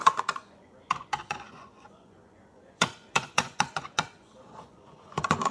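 Wire whisk clinking against the sides of a glass measuring cup while whisking, quick runs of clicks with short pauses between.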